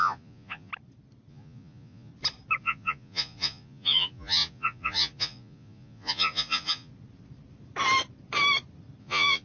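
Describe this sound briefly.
Common moorhen calling: short, sharp, pitched notes repeated in quick runs, broken by brief pauses.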